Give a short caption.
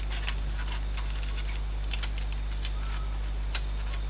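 Machete working green bamboo poles.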